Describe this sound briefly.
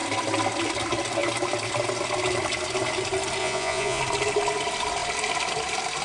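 Water from a garden hose pouring into an upright PVC pipe reservoir, a steady rushing fill with a tone that rises slowly as it goes.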